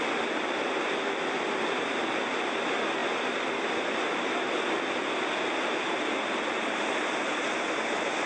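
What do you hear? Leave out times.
Steady rushing of whitewater rapids on an artificial slalom course.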